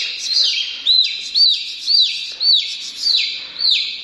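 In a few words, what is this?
chick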